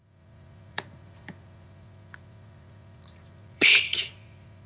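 A steady low electrical hum comes on just after the start, with a few faint clicks. About four seconds in, a loud, short rushing noise comes in two quick parts.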